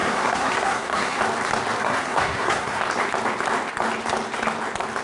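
Audience applauding: a dense spread of many hands clapping, easing off near the end.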